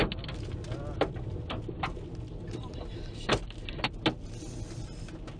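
Hail hitting a car's roof and windshield, heard from inside the cabin: a continuous patter with about six separate loud, sharp strikes scattered through it.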